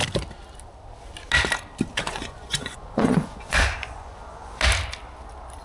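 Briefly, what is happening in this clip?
Two hatchets splitting firewood into kindling on log chopping blocks: about seven sharp chops at uneven intervals as the blades strike and split the wood.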